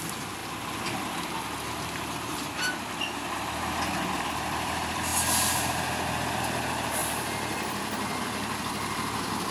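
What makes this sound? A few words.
truck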